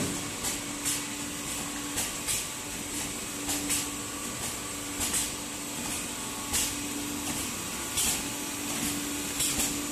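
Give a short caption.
Several automatic sachet packing machines running together.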